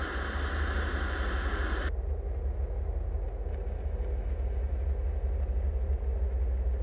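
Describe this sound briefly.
A steady low rumbling drone.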